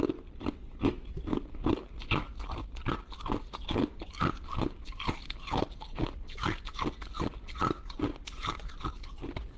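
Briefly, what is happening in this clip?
Ice being bitten and chewed: a continuous run of crunches in quick succession.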